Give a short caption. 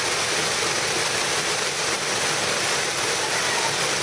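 A waterfall of about 100 ft pouring steadily into its plunge pool: a loud, even rush of falling water that never lets up.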